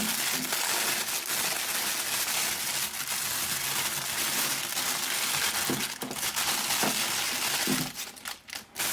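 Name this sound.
plastic bag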